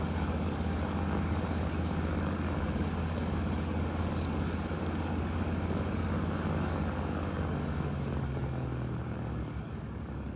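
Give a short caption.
Douglas C-47 transport's twin Pratt & Whitney R-1830 radial engines running at low power with a steady propeller throb as it taxis.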